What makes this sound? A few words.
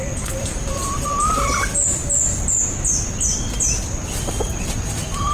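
rooster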